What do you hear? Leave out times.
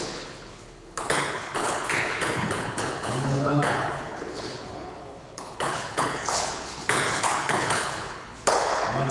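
Table tennis ball clicking back and forth off the paddles and the table in rallies, with short gaps between points.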